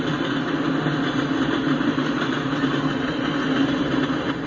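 Freight cars rolling past: a steady, even rumble of steel wheels on the rails.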